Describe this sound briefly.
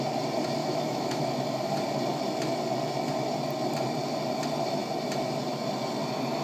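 Petromax Rapid 1500/500 pressure lantern's built-in preheating burner running with a steady, loud hiss, heating the vaporizer before the lamp is lit.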